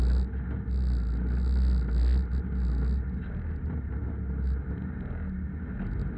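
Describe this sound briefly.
Land Rover 300Tdi four-cylinder turbodiesel running at low speed as the truck crawls over rocks.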